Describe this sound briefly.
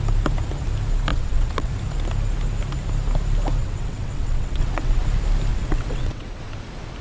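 Steady low hum of a small boat motor with scattered light ticks of rain pattering.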